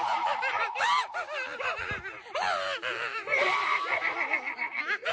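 Two young people shrieking and laughing in exaggerated high-pitched voices, with wavering, quavering wails rather than words.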